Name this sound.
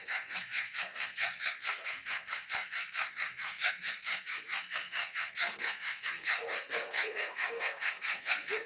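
robot motor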